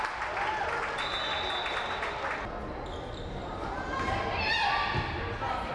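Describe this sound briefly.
Indoor volleyball rally: the ball being struck and hitting the hardwood floor in sharp knocks, with players' and spectators' shouts ringing through a large gymnasium.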